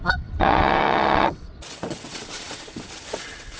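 A loud honk-like pitched call held for about a second, then, after a sudden change, a clear plastic bag crinkling and rustling as it is handled and opened.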